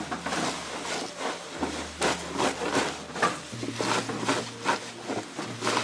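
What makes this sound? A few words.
leaves rubbing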